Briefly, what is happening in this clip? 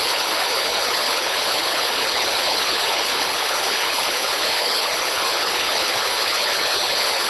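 Waterfall in the Todoroki Gorge, a tall, narrow cascade pouring down a rock face onto boulders, making a steady, even rush of falling water, mostly high with little low rumble.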